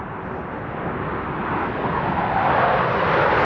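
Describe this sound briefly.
Blue Angels F/A-18 Super Hornet jet engines at high power as the jets take off and climb: a loud, continuous jet roar with crackle.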